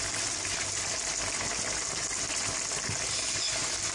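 Mussels in tomato sauce simmering in a pot on a gas hob: a steady, gentle bubbling and hiss.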